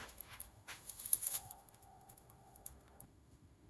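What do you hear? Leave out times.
Rustling and crinkling of an artificial pine wreath being grabbed and handled, with scattered light clicks.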